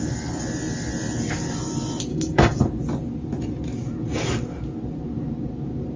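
Airbrush blowing a steady hiss of air to push thick wet acrylic paint across paper, cutting off about two seconds in. A sharp knock follows, then a few lighter clicks and a brief rustle.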